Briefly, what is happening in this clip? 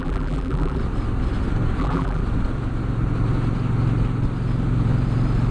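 Motorcycle engine running at a steady cruise, with wind and road noise at speed.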